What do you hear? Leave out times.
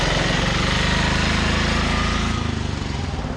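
Roadside traffic.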